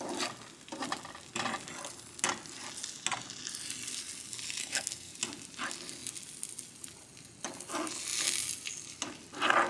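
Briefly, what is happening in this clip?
Eggs frying in a pan, sizzling, with a utensil scraping and tapping against the pan many times.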